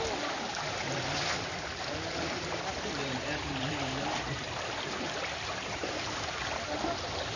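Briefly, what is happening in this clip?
River water flowing with a steady rushing.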